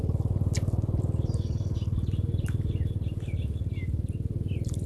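A steady low drone with a rapid even pulse, like a small engine running, with small birds chirping faintly over it.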